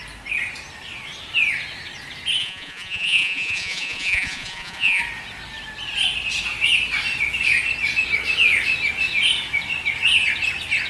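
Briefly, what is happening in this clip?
Dawn chorus of many small birds chirping and twittering continuously.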